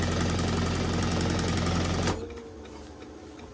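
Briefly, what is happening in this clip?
Singer 114e103 chain stitch embroidery machine running at speed on its table motor: a steady low hum under a fast, fine mechanical clatter.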